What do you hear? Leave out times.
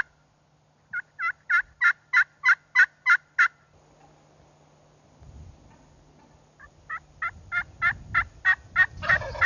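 Wild turkeys calling.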